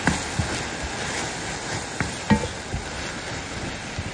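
Curry paste of pureed chili, onion, garlic and ginger sizzling with toasted desiccated coconut in a hot enamelled cast-iron pan as a wooden spoon stirs it. There is a steady frying hiss, with a few knocks and scrapes of the spoon against the pan.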